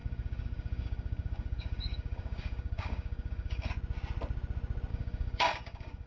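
Small metal clicks of bolts being worked loose and handled on a Ford C4 automatic transmission case, over a steady pulsing low machine hum. A single sharp metal clank about five and a half seconds in is the loudest sound, and the hum drops after it.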